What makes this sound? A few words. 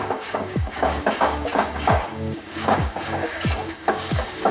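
spatula stirring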